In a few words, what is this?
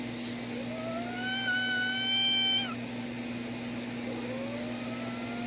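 cat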